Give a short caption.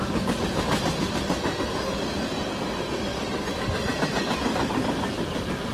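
A freight train of tank cars, covered hoppers and flatcars rolling past at steady speed: the steady rumble of steel wheels on the rails, with clicking as the wheels cross rail joints.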